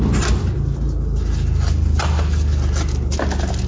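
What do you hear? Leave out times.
Small cardboard box of a tapered roller wheel bearing being torn open by gloved hands, with a few sharp clicks and snaps.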